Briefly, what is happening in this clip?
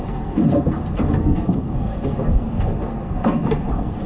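Wind buffeting the microphone in a low, uneven rumble over small waves lapping at an aluminium jon boat, with a few light knocks from gear in the boat.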